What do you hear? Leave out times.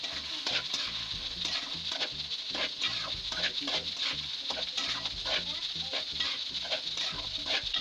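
Chicken and masala sizzling in hot oil in a metal karahi while a metal spatula keeps stirring and scraping the pan bottom, with frequent scraping clicks. This is the bhunai stage: frying the masala down until it blends with the oil.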